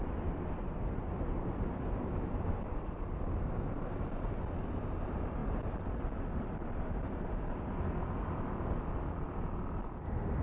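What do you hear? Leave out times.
Steady riding noise from a Honda Click scooter moving through traffic: the single-cylinder engine running at road speed under a constant low rush of wind and road noise on the handlebar-mounted microphone.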